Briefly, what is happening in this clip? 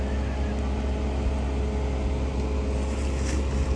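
Diesel engines of a Cat 308 mini excavator and a Cat 299 tracked skid steer running steadily.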